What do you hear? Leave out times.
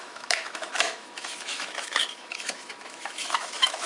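Hands unpacking a boxed model airplane.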